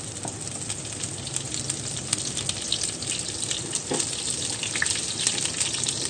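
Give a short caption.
Cauliflower florets dropped into hot oil in a kadhai.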